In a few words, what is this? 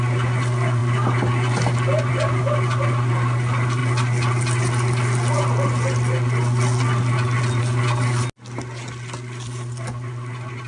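hum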